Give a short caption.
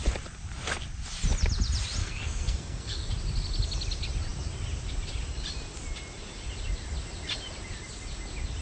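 Outdoor ambience.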